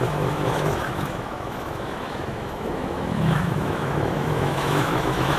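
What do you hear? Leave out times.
Motorcycle engine running while riding in traffic, its pitch rising and falling with the throttle, over steady wind and road noise.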